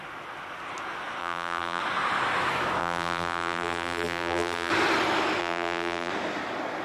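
An unseen vehicle passing by: a rush of noise that swells to a peak about halfway through and fades again.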